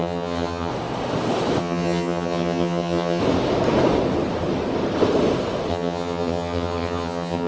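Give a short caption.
Wind buffeting an outdoor microphone over open harbour water.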